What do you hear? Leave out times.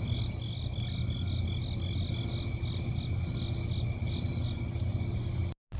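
Insect chorus at night: steady high-pitched trilling with a pulsing beat in it, over a low steady hum.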